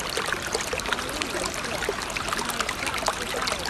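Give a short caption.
Steady running water, like a flowing stream, continuous and even throughout.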